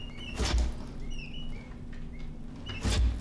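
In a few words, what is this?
quail chick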